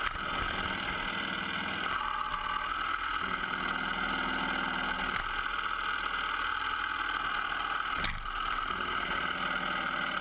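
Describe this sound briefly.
Dirt bike engine running steadily while riding a trail, close to the camera.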